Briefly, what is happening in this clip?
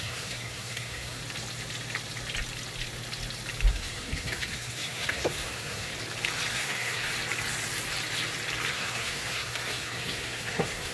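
Bananas and brown sugar frying in shallow oil in an aluminium wok.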